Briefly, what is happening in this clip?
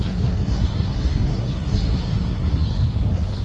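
Small birds chirping in quick, repeated short notes over a steady low rumble.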